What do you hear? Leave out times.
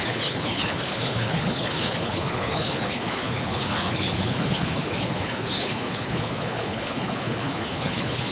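Outdoor nature ambience.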